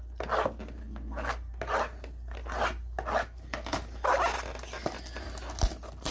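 Gloved hands sliding and handling cardboard trading-card boxes and pulling the clear plastic shrink wrap off one: an irregular run of short scraping, rubbing and crinkling sounds.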